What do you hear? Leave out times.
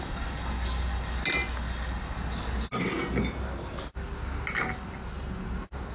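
Metal utensils clinking and tapping against stainless steel bowls and a steel pot, in short separate bits, over a steady low hum.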